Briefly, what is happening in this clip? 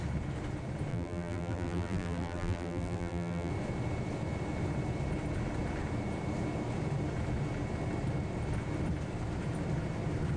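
Steady running noise inside a moving bus: engine and tyre rumble, with a faint steady high whine running through it.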